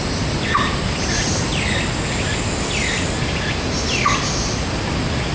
馬璘窟, 土地公廟, Puli, Taiwan - 土地公廟
Zoon H2n (XY+MZ) (2015/09/08 008), CHEN, SHENG-WEN, 陳聖文